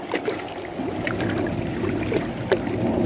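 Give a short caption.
Small lake waves lapping and splashing against shoreline rocks, a wash that swells and eases, with frequent short, sharp splashes.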